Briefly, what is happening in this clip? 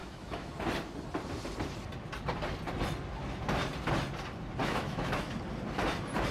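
Narrow-gauge steam train's passenger cars rolling, heard aboard: a steady low rumble with wheels clacking irregularly over the rail joints.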